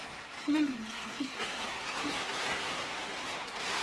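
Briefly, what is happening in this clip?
Long sheet of crumpled brown packing paper crinkling and rustling continuously as a person wraps it around her body.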